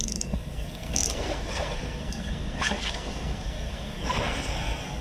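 Spinning reel on a hooked fish: the drag gives line in short buzzes, about every second and a half, as the fish pulls, over a steady low rumble.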